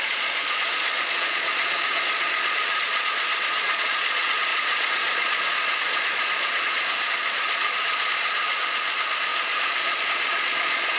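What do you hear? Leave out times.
Percussion trio playing objects on tabletops in a loud, continuous rattling, buzzing texture.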